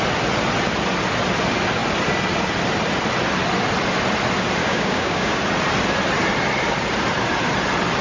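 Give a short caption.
Steady rush of spraying and falling water from the fountains and water features of an indoor water park play structure.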